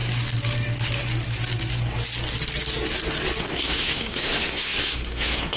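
Irregular rustling and scraping handling noise from a hand-held phone being carried while walking, over a low steady hum that fades out about two and a half seconds in.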